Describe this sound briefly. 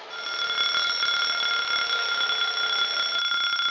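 Electric bell ringing with a fast, rattling ring.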